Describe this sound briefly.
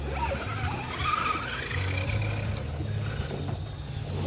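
Electric motor and gears of a radio-controlled rock crawler whining, the pitch gliding up and down with the throttle. A steady low rumble runs underneath.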